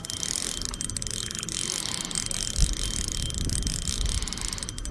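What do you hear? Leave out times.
Spinning reel being cranked, its gears ticking in a fast, even rattle as line is wound in on a squid jig.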